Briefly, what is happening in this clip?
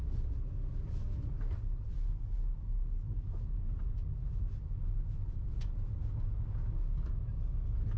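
Cabin noise of a VW T5 Transporter's 84 PS 1.9 TDI four-cylinder turbodiesel pulling the van at low road speed, a steady low rumble of engine and tyres heard from inside the cab.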